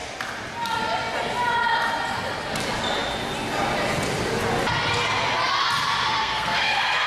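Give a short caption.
Indoor volleyball match sounds: the ball being hit and bouncing on the hardwood floor, with players and spectators calling out and cheering, echoing around the gymnasium.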